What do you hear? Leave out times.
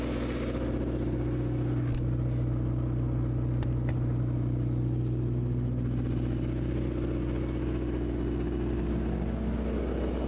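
21 kW diesel generator running steadily, with a few short clicks along the way.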